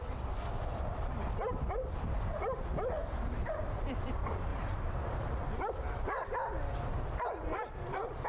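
Several dogs barking and yipping over one another in short, quick calls throughout, over a steady low rumble.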